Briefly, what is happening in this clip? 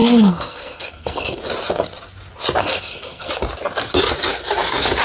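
Paper envelope and card being handled inside a cardboard box: scattered rustles, crinkles and small taps.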